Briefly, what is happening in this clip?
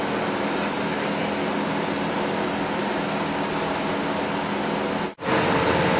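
A steady loud hum with fixed tones fills the first two thirds.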